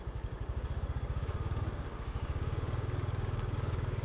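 Motorbike engine running steadily while riding along a road, with an even pulsing rumble that grows louder about two and a half seconds in.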